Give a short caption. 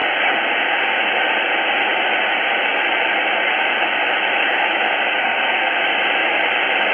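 Tecsun S-2200x shortwave receiver in single-sideband mode giving steady band-noise hiss as it is tuned up through the 3.3–3.5 MHz range.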